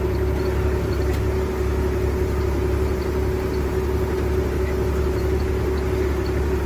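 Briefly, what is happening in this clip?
IMT 539 tractor's three-cylinder diesel engine running steadily while the tractor spreads fertiliser across the field, heard from inside the cab.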